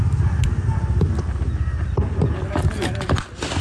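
Scattered light knocks over a low background noise, then one sharp crack about three and a half seconds in: a cricket bat striking the ball.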